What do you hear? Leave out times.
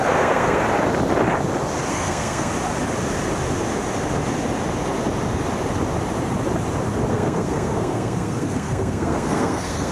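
Wind buffeting the microphone over small surf breaking on a sandy beach, swelling louder now and then.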